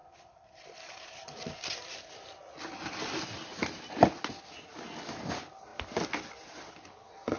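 Things being placed and arranged in a cardboard box: soft rustling of ribbon and packed items, with a few light taps and knocks, the sharpest about four seconds in.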